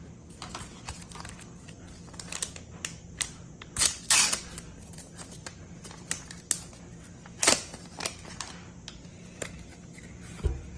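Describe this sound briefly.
Pokémon trading cards being handled and flicked through one by one: short crisp snaps and rustles of card stock, over a faint steady hum.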